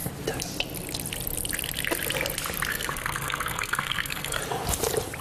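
Water from a wall tap running and splashing as it is scooped up in cupped hands and wiped over the face and beard, with repeated small splashes and drips.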